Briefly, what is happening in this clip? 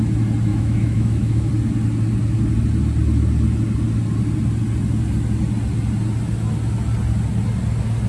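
Cabin noise inside a taxiing Boeing 777-300ER.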